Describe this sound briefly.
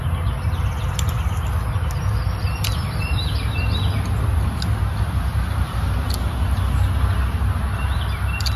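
Outdoor ambience: a steady low rumble under a light hiss, with birds chirping in short calls a few times and a few brief sharp clicks.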